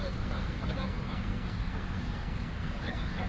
新勢公園, Pingzhen Dist., Taoyuan City - in the Park
in the Park, Old man, Traffic sound